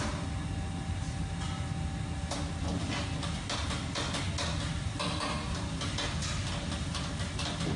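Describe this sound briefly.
Commercial kitchen clatter: irregular sharp knocks and clacks of pans, utensils and dishes being handled, over a steady low hum.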